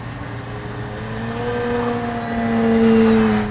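Electric motor and propeller of a Skywing 55-inch PP Edge 3D RC plane whining in flight. The tone rises in pitch and grows louder, is loudest about two and a half seconds in, then drops away sharply just before the end.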